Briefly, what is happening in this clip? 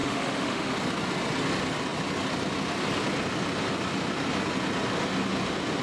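Large modern tractors, including a Valtra and a Fendt, driving past one after another, their diesel engines running steadily under a constant hiss of big tyres on wet tarmac.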